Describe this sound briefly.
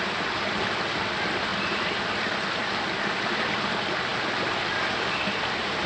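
Spring water spilling from a cave mouth down a short rocky cascade into a pool: a steady, unbroken rush of falling water.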